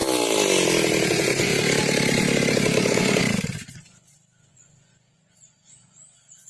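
Stihl two-stroke chainsaw engine dropping from a rev to a low, even running pulse, then shut off, stopping abruptly about four seconds in. Faint high chirps follow.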